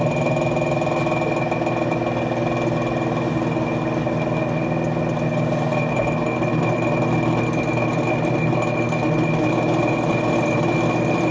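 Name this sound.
milling machine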